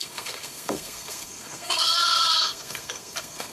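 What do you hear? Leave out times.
Zwartbles lambs bleating.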